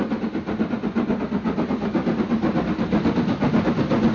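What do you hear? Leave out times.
LSWR S15 4-6-0 steam locomotive No. 506 working a train under steam.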